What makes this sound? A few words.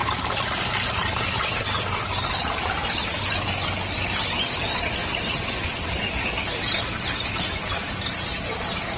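finch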